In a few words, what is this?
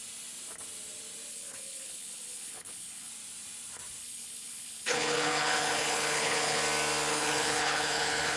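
spray gun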